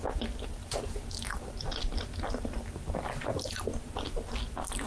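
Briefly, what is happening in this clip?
Close-miked eating of a cream-filled doughnut.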